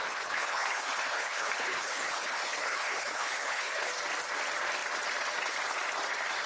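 An audience applauding: steady, sustained clapping that keeps an even level.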